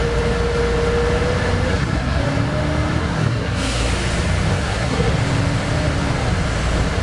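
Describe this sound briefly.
Inside a LiAZ 5292.22 low-floor city bus on the move: the diesel engine and drivetrain run under a steady road and tyre rumble.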